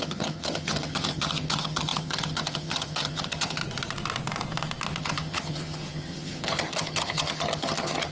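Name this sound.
fingernail tapping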